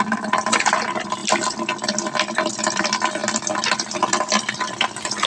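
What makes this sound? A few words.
sizzling; water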